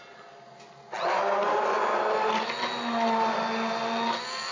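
Hand-held immersion blender switched on about a second in, whirring in a saucepan of toasted-bread milk and whipping air into it to froth it, its pitch wavering as it runs.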